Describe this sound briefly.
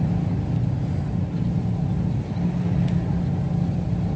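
Steady low mechanical rumble with a faint hum in it, unbroken throughout.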